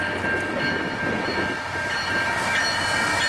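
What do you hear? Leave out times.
Freight cars rolling past on the rails with steady wheel noise.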